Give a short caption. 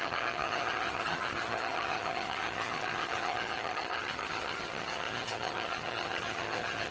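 MTH O-gauge model train (a Pacific steam locomotive pulling loaded flat cars) rolling along the track: a steady rumble and clatter of wheels that eases slightly as it goes.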